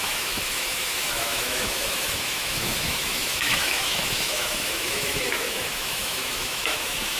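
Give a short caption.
Battered chicken pakoda pieces frying in hot oil in a clay pot, a steady sizzle.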